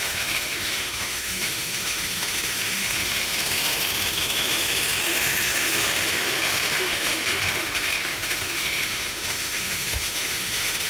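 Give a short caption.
Plarail toy Shinkansen train (400 series coupled with E4 series) running on plastic track: a whirring geared motor and fast clicking of the wheels over the track joints.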